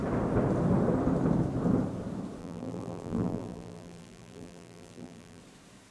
Soundscapes > Nature
Thunderclap, some distant rain can be heard as well.